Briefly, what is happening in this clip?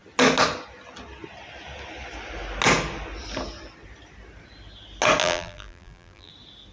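Silicone pop-it fidget toy bubbles being pressed by fingers, each giving a sharp pop.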